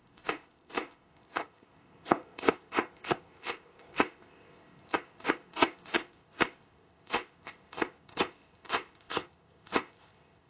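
Large kitchen knife chopping small red onions on a plastic cutting board: sharp knocks of the blade striking the board, about two a second, with a brief pause just before the middle.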